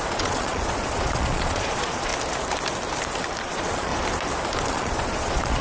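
Steady rain falling, with scattered sharper drop hits; two stand out, just after the start and about four seconds in.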